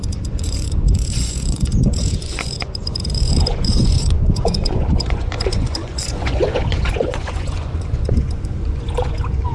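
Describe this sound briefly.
A Daiwa Airity 2500S spinning reel being wound as a hooked black bream is played on a bent light rod: soft mechanical reel clicks and whirring with scattered handling knocks, over a low rumble.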